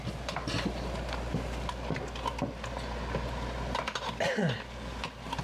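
Cooking utensils knocking and scraping against a skillet and a pasta pot on the stove: a wooden spoon breaking up browning ground turkey and a slotted spoon pushing lasagna noodles into boiling water, in scattered light clicks and taps. A short falling tone comes about four seconds in.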